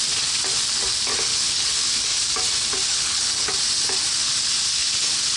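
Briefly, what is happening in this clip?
Diced bacon, celery and onion sizzling steadily in sunflower oil in a non-stick wok on high heat, with a wooden spoon stirring through them and scraping and tapping against the pan.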